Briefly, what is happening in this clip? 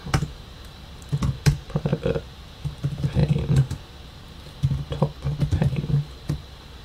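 Typing on a computer keyboard.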